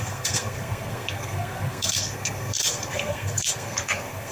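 A kitchen knife cutting spice pieces on a cobek, a flat mortar, giving faint, irregular clicks and taps as the blade meets the mortar.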